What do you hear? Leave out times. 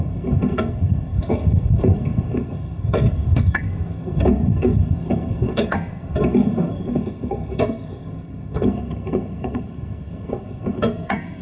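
Irregular light clicks and taps in a goldfinch breeding cage, a few of them carrying faint short chirps.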